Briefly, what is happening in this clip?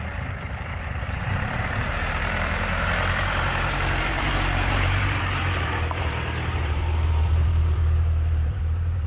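4x4 engines working up a rocky off-road lane: a Mitsubishi Shogun pulls steadily and grows loudest as it comes close.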